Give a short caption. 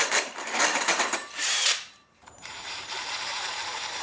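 Cordless drill driving a hole saw through a thin sheet-metal plate, a harsh, high scraping whine that comes in several long runs broken by short pauses.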